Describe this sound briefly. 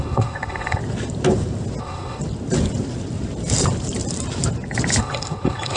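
Wet fishing net being hauled by hand over the side of a wooden boat: a handful of scattered knocks and light dripping as the net and its floats and weights strike the hull.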